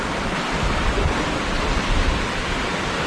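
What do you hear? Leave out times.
A river running over rocks below a bridge.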